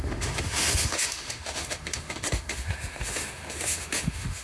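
A burning fire-starter disc crackling faintly, with scattered irregular clicks. A low rumble of wind on the microphone fades out about a second in.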